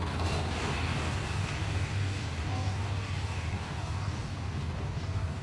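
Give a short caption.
Demolition derby cars' engines running together with a steady low rumble.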